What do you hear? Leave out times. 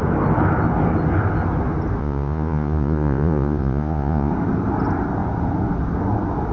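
British Airways Boeing 767 jet engines at takeoff thrust as the airliner climbs out, a loud steady jet noise with a whine that slowly drops in pitch.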